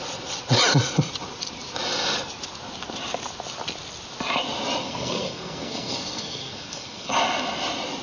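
A man laughing: three quick, short chuckles about a second in, with only faint, soft sounds after them.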